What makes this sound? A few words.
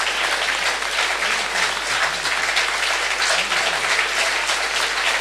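audience applause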